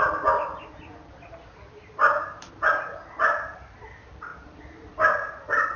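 A dog barking, a few short barks at a time in three groups of two or three.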